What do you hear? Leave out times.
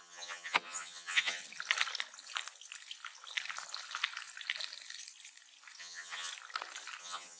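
Small warblers splashing as they bathe in a shallow rocky pond, with water trickling and dripping over stones. It is an irregular, crackly patter of little splashes.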